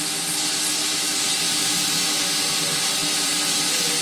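Hot air rework gun blowing a steady hiss of hot air, with a faint steady hum from its fan, onto a flux-coated IC to melt the solder on its pins.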